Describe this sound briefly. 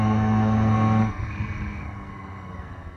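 Vespa PX largeframe scooter's two-stroke engine heard from the rider's seat, pulling up through the gears.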